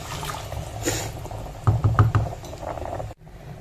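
Spiced water with beef trotters in a steel pot, beginning to bubble as it comes up to the boil, with a few soft knocks just under halfway through.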